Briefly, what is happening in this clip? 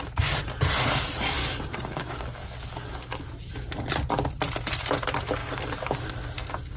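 Blocks of gym chalk crushed and crumbled between the hands: crunching and crackling with many sharp snaps as chunks break.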